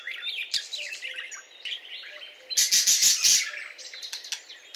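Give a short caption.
Parrots chirping and calling in quick, high chirps, with several louder, harsh calls among them.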